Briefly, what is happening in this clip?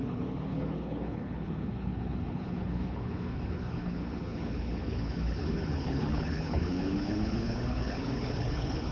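An engine runs and revs, its pitch rising and falling over a heavy low rumble.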